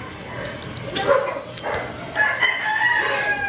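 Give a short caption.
Chickens calling around the yard: several short clucks and calls.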